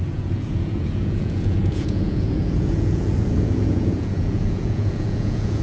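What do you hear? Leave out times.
Steady low rumble of road and engine noise heard from inside a moving vehicle's cabin.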